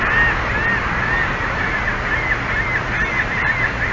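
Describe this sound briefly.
A faint, continuous chorus of wild bird calls, a busy warbling chatter over a steady low hum.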